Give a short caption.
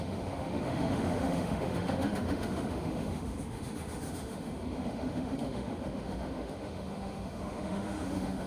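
Empty flatcars and bulkhead flatcars of a freight train rolling past, their steel wheels running on the rails with a steady, loud noise.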